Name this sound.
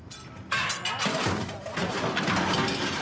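scrap metal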